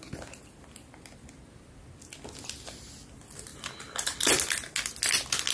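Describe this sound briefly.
Cellophane shrink-wrap being torn and peeled off a perfume box.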